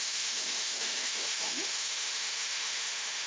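Tomato wedges hitting hot oil in a small frying pan and sizzling loudly. The sizzle starts suddenly just before and eases slightly over the next few seconds.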